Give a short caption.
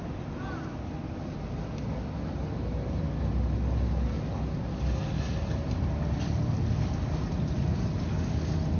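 Passenger ferry's engine and propellers working under load as the boat berths alongside a pontoon, churning the water, with wind buffeting the microphone.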